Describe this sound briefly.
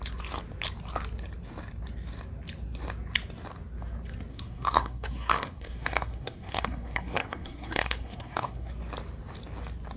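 Close-up biting and chewing of edible baked clay, the red clay-pot pieces giving many irregular sharp crunches.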